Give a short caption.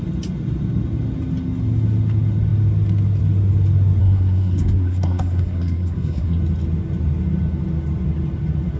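Cabin noise of a Boeing 737-800 with CFM56 engines, taxiing slowly to a stop at the gate: a steady rumble from the engines at idle.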